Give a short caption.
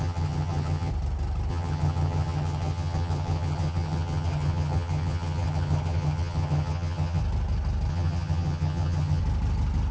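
1976 Volkswagen Type 1 (Beetle) air-cooled flat-four engine, fitted with twin carburettors, idling steadily. It is heard close up with the engine lid open.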